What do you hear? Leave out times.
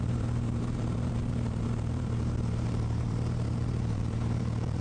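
Steady, loud drone of a small aircraft's engine heard on board in flight, a low, even hum with several steady tones and no change in pitch.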